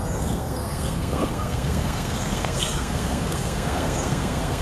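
Outdoor ambience: a steady low rumble of background noise, with faint short high chirps repeating about every half second in the second half.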